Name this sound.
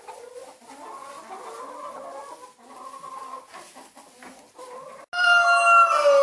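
chickens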